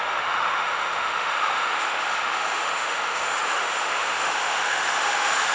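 Electric freight locomotive, a Siemens ES 64 F4 (class 189), hauling an intermodal train as it approaches. The rumble of wheels on rail grows steadily louder, and a thin high whine joins about one and a half seconds in.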